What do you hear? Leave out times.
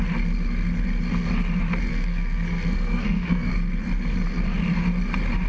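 Steady running noise of a recumbent trike rolling along a paved trail, heard from a camera mounted beside its chain drive: a continuous low hum with a fainter high whine and no letup.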